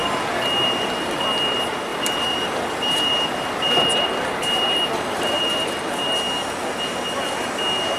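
A work vehicle's back-up warning alarm beeping steadily at one high pitch, about one and a half beeps a second, over crowd chatter and street noise.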